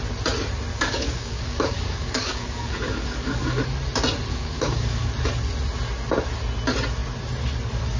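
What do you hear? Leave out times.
Sliced hot dogs and corned beef sizzling as they fry in a wok, stirred with a spatula that clinks and scrapes against the pan. A few clinks come early.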